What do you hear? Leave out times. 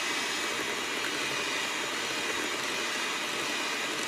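Electric hand mixer running steadily at speed, its beaters whirring through cream cheese filling in a glass bowl.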